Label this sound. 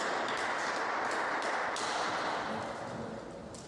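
applause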